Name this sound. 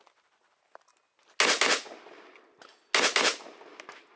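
rifle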